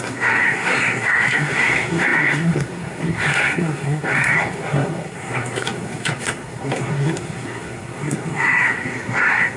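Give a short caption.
A crow cawing over and over in short runs of two to five caws, with pauses between runs. Soft clicks and smacks of eating by hand run underneath.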